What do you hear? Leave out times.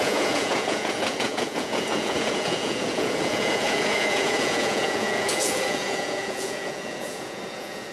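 Amtrak passenger train led by a GE P40 diesel locomotive going past on the rails.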